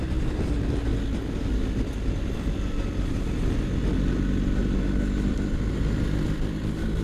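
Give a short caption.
BMW R1250 GS boxer-twin motorcycle engine running at road speed under the rider, mixed with a steady rush of wind and road noise.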